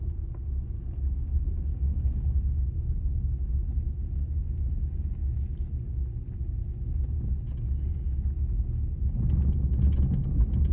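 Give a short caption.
Vehicle driving on a gravel road.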